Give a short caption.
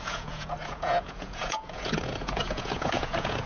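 Bundled wiring-harness cables and their plug connectors rubbing and scraping against plastic dashboard trim as they are pushed through behind the head unit, with many irregular clicks and knocks of hard plastic.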